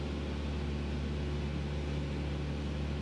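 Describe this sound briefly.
Cessna 172P's four-cylinder Lycoming engine and propeller droning steadily in level flight.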